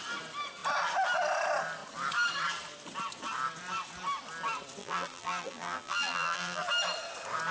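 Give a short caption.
Hungry pigs squealing and grunting while they jostle and eat at a feed trough, with chickens clucking among them. The calls come thick and irregular.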